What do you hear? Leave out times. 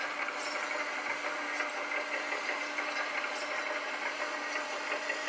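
1/14 Kabolite K350 hydraulic RC excavator running as it is worked: a steady mechanical whine with several tones over a fast, dense rattle, holding even as the arm and upper structure move.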